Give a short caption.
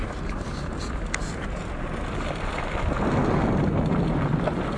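Maruti Suzuki Zen driving on a dirt road.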